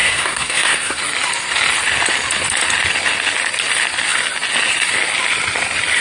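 Bicycle riding over a rough dirt trail: tyres running over dirt and grass, with sharp clicks and rattles from the bike as it jolts over bumps.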